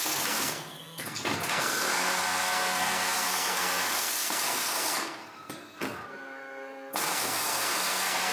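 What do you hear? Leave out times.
SCHIPS HS 1216 automatic serging unit with its Juki industrial overlock head sewing at high, steady speed in long runs.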